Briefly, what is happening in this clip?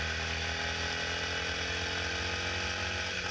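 Air-cooled 1200cc Volkswagen flat-four of a Formula Vee race car at racing speed, heard onboard.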